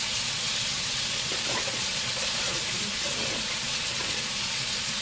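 Marinated beef skewers sizzling steadily in a nonstick frying pan, with one sharp click about one and a half seconds in.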